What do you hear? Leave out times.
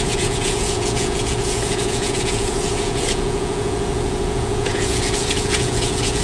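Scratchy rubbing on a forklift's steel brake drum, in several spells of strokes, over a steady machine hum.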